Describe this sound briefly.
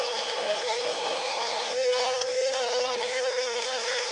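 Kärcher vacuum cleaner running steadily with a constant motor whine.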